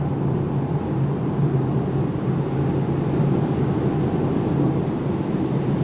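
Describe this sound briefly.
Inside the cabin of a Polestar 2 Long Range Dual Motor electric car gathering speed.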